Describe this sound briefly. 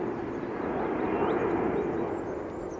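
Airbus A330-300 airliner passing over on landing approach.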